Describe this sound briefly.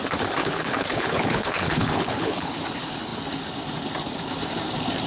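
Air-only pulses from a pipe-cleaning machine's punch function forcing water out of a heating-pipe loop, spurting and gurgling from the outlet hose into a floor drain in rapid irregular pops.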